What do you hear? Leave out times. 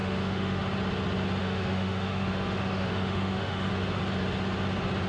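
John Deere 7200R tractor's diesel engine running steadily under load while pulling a seven-furrow Kverneland plough.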